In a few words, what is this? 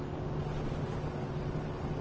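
vehicle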